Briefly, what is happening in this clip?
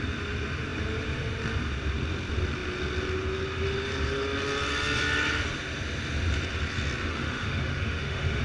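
Motorcycle engines under way in a group ride, with wind noise over the bike-mounted camera.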